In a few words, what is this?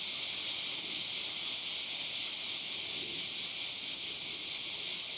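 cicadas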